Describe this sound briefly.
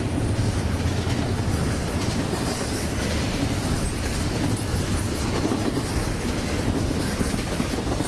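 Loud, steady rumble of double-stack container cars of a BNSF intermodal freight train rolling past, with wheels clacking over the rail joints throughout.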